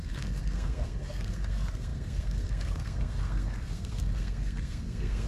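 Steady low rumble of wind on the microphone by the sea, with a few faint small ticks.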